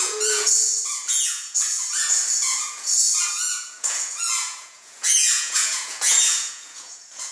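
A toddler squealing and shrieking in short, high-pitched bursts, over and over.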